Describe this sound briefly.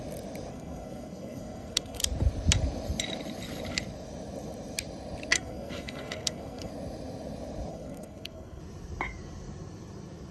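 Hazelnuts in the shell being cracked one at a time in a hand-held nutcracker: a run of sharp cracks and clicks, with shell and nuts clinking onto a metal plate.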